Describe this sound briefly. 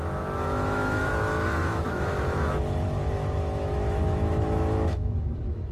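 Porsche Cayenne Turbo GT's 4.0-litre twin-turbo V8 accelerating hard. The engine note climbs in pitch and drops back at each upshift, several times.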